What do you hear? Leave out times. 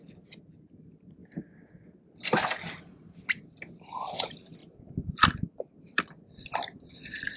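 Handling noise from a spinning rod and reel.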